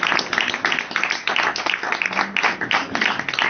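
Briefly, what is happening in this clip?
A small audience applauding in a room, the clapping slowly dying away.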